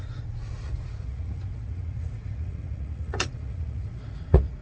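A steady low mechanical hum, with a sharp click a little past the middle and a louder knock near the end.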